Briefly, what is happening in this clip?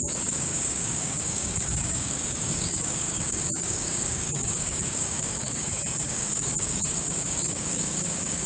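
Steady, high-pitched chorus of insects, one continuous shrill band with no breaks, over a faint low background rumble.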